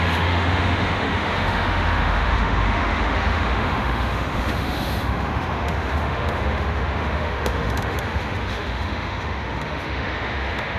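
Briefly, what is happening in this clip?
A car engine running at low revs nearby.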